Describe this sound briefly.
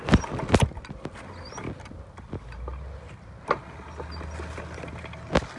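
Homemade battery-powered RC robot on a lawnmower frame driving over grass.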